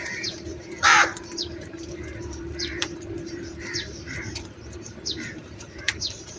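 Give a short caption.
House crows cawing: short calls now singly, now in quick runs of three or four.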